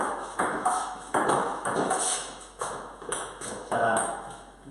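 Table tennis rally: the celluloid ball clicking off the paddles and bouncing on the table, about two sharp knocks a second. Each knock rings briefly in the bare, concrete-floored garage.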